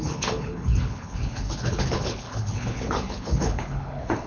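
Doves cooing softly in repeated low calls, with a few light taps and clicks.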